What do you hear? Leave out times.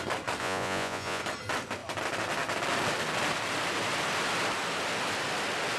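A long string of firecrackers going off in rapid crackling bangs.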